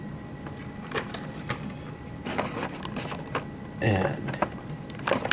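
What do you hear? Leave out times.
Plastic blister packs on cardboard cards of boxed die-cast toy cars clicking and crinkling as they are handled and shifted in a stack.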